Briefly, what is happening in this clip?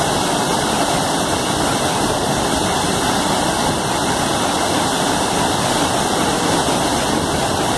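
About 60-foot waterfall in heavy flow, plunging into a pool: a steady, loud roar of falling and splashing water.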